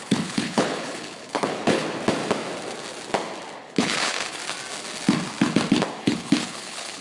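Aerial fireworks bursting: an irregular string of sharp bangs, with a hissing rush about three and a half seconds in and a quicker run of bangs through the second half.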